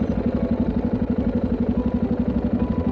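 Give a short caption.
Motorcycle engine idling with a steady, even pulse while the bike stands still.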